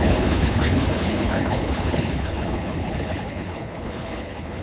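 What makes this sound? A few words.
freight train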